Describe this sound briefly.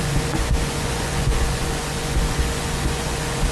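Steady electrical hum with scattered low knocks and soft clicks.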